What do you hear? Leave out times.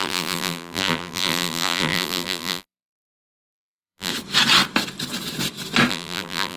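A paintbrush scrubbing and dabbing wet paste over rusty sheet-metal fan blades in a steel tray: irregular scratchy strokes with sharp taps against the metal.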